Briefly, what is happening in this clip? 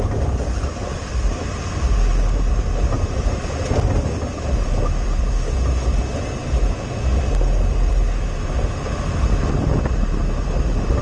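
Open off-road vehicle driving along a rough dirt track: its engine runs under a low, uneven rumble of road noise and air buffeting the mounted camera.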